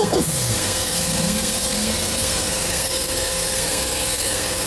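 Compressed-air spray gun hissing steadily as it sprays wood finish. The hiss starts about half a second in, right after a brief, loud squeak that falls in pitch.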